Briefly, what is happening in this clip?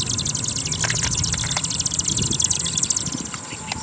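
Marsh grassbird (Japanese marsh warbler) singing from a perch.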